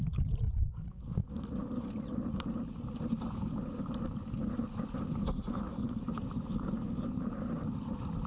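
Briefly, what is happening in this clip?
Wind buffeting the microphone with water rushing and splashing along the hulls of a Hobie Cat catamaran under sail.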